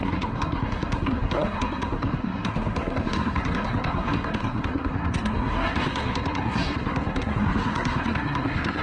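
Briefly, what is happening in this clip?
Yerf-Dog 3203 go-kart's small engine running steadily as the kart drives over snow, with a few knocks and rattles from the frame.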